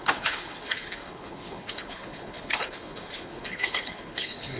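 Small steel tools clinking as they are handled: irregular sharp clicks, some with a brief metallic ring.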